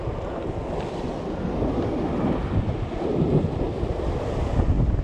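Sea surf washing and breaking against shoreline rocks, mixed with wind buffeting the microphone: a loud, churning rush with the most weight in the low end.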